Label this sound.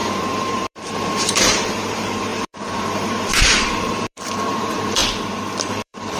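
clicks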